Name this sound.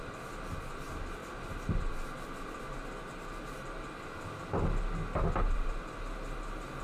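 cutting board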